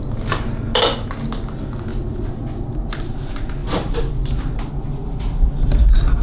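Low rumble of a handheld camera being moved about, louder near the end, with a few light knocks, the clearest about a second in.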